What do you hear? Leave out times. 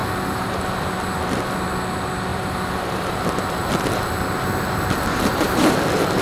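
Bixler 2 model plane's electric motor and pusher propeller running steadily, heard from the onboard camera along with wind rushing over the airframe.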